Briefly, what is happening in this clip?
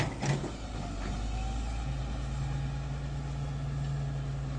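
Hitachi wheeled excavator's diesel engine running under load, with repeated clanks and knocks from the bucket and arm as it digs and dumps soil.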